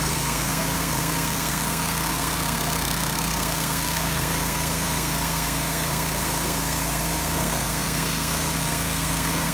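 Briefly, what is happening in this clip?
Sewer jetter running steadily while its high-pressure water sprays from a C43rs penetrating turbo nozzle inside a clear pipe, a continuous engine drone under the hiss of the jet, with a steady high whine.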